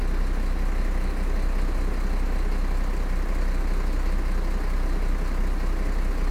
cologne, mainzerstr, containerabholung
soundmap: köln/ nrw
einhängen und aufladen eines schuttcontainers, abfahrt des fahrzeuges nachmittags
project: social ambiences/ listen to the people - in & outdoor nearfield recordings
8 June 2008